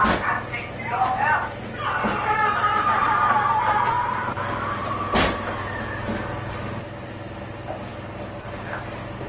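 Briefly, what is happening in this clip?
Kitchen clatter.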